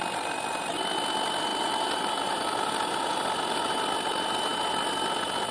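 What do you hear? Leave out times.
CNC milling machine with an end mill running and cutting a shallow pocket in a metal plate: a steady machining noise with a high whine.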